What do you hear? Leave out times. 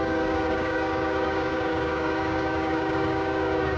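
Diesel freight locomotives rumbling as the train approaches.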